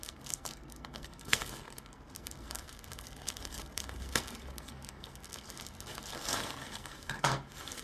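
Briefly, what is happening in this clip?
A plastic mailing bag crinkling and rustling as it is cut open with scissors, with a few sharp snips.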